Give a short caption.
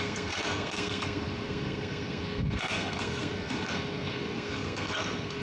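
A handful of faint clicks and creaks from a screwdriver turning the top-alignment screw of a GeneXpert PCR module, loosening it to release a jammed cartridge, over a steady faint hum.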